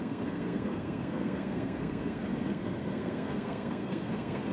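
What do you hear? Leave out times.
Freight cars of a CSX freight train rolling past at steady speed: a continuous rumble of steel wheels on the rails, even throughout.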